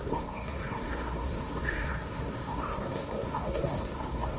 Soundscapes > Nature
mosquitos arise la vilaine meadow
Large summer meadow, late afternoon, mosquitos arrival. Faraway kids voices, orthopteras, few birds, sheep's bell....and other discreet presences (buzzard, frog). Long ambience, you can ear foregreound mosquitos arrival (well, I think they are mosquitos). Only some of them at the begining and then plenty! And then they stop. Funny to note that they sound less and less high pitch as time is passing by. The recording is long enough to experience the whole moment.